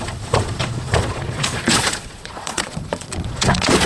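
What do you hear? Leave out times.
Dry birch bark being torn and crinkled as fire tinder, with ferro-rod strikes throwing sparks into it: a dense run of sharp crackles and rustles.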